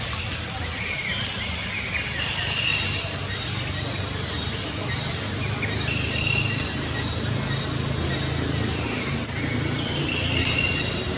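Small birds chirping, short high chirps every second or so with a few brief whistled notes, over a steady low hum of background noise.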